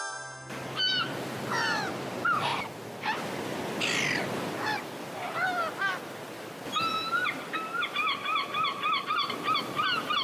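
Seagulls calling: scattered cries, then a fast run of repeated calls, about three or four a second, in the second half.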